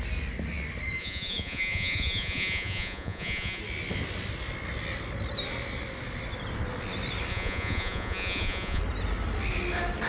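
Small birds chirping in short, high, repeated phrases, over a steady low rumble.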